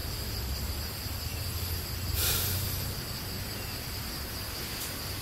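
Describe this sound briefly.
Forest ambience: a steady high-pitched insect drone over a low background hum.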